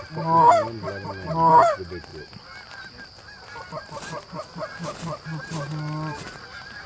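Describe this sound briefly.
Flock of Canada geese honking as they fly in, many calls overlapping.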